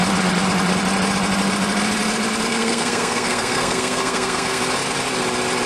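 Powerboat's König two-stroke racing engine running steadily, its note creeping slightly higher.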